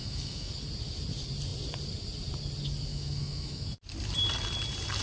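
Outdoor ambience dominated by a steady, high-pitched insect drone. About four seconds in the sound cuts out for an instant, then returns with a different steady insect tone, short repeated chirps and a few light knocks.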